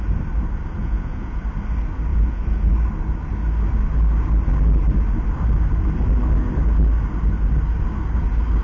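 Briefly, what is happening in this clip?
Steady wind buffeting on an action camera's microphone while riding a Honda Click 150 scooter, with the scooter's engine and road noise underneath.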